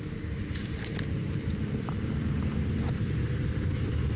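Snowmobile engines approaching on the trail, a steady low drone growing gradually louder, with a few light clicks.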